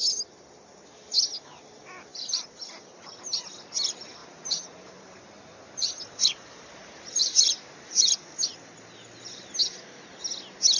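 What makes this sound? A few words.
bird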